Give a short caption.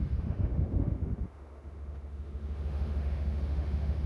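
2012 Ford F-150's 5.0-litre V8 running at a steady idle.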